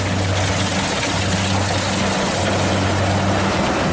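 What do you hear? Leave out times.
Kubota rice combine harvester's diesel engine running steadily with a deep drone while the machine cuts and threshes rice.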